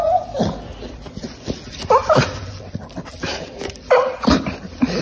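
Staffordshire bull terrier whining in three short, high calls that slide in pitch, with a few small clicks between them.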